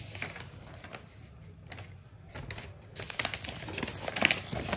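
Paper rustling and crinkling as crumpled newspaper packing and a paper bill are handled in a cardboard box. It is sparse at first and gets busier and louder from about three seconds in.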